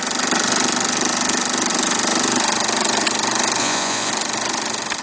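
Theatrical film projector running: a steady, fast mechanical clatter.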